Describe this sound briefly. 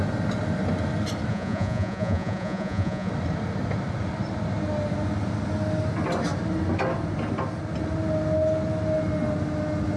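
Komatsu PC230NHD-7 crawler excavator running: the diesel engine and hydraulics hum steadily, with scattered metallic clanks from the steel machine.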